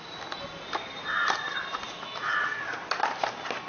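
A small cardboard charger box being handled and opened by hand, ending in a quick run of sharp clicks and taps of card near the end. Before that, two short harsh animal calls, about a second apart, sound in the background.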